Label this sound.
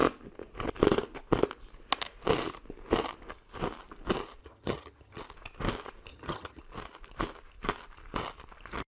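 ice chewing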